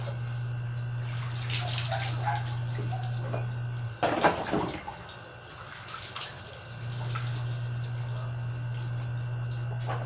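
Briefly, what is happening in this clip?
Water sloshing, pouring and splashing in plastic basins as water is tipped and scooped by hand, in irregular bursts.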